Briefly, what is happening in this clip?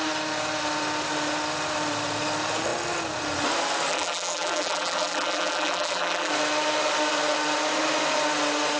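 20V cordless hammer drills boring into a concrete block with a 3/8-inch masonry bit: a steady motor whine under load over a grinding rattle.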